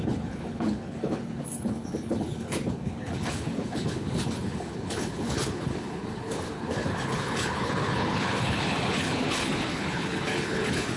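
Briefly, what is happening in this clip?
Passenger train running, heard at an open coach door, with the wheels clattering over rail joints in a stream of sharp clicks.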